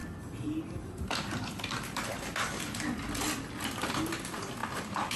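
Irregular small clicks and taps of hard plastic as a small plastic Gundam figure is handled and turned over in the hand, with one sharper click about two and a half seconds in.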